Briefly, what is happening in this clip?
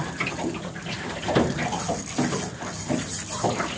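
Water lapping against a boat's hull, an uneven wash with a few louder slaps.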